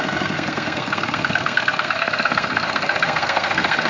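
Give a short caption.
Single-cylinder diesel engine of a two-wheel walking tractor running hard and steady with a rapid knocking beat as it hauls a rice-laden trailer through mud.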